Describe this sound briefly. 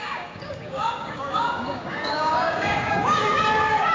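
Basketball game in a large gym: a ball bouncing on the hardwood floor with players and spectators calling out, echoing in the hall.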